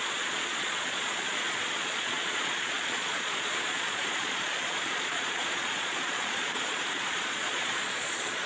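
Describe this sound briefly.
Water cascading down a rocky waterfall.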